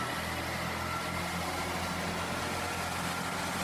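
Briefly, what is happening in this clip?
Class 158 diesel multiple unit pulling away from the platform and accelerating past, its underfloor diesel engines working under power with a steady low drone and a higher whine that rises in pitch. It grows louder as the cars pass.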